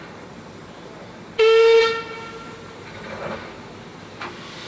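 Steam locomotive whistle, one short blast of about half a second after the guard's right-away, followed near the end by the hiss of the LSWR O2 tank engine's cylinder drain cocks as it gets ready to pull away.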